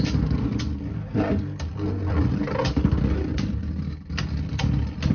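Two Beyblade Burst tops, Lightning Pandora and Bellfire, spinning against each other in a plastic stadium: a steady whirring hum, broken by a dozen or so sharp, irregular clacks as the tops strike each other and the stadium.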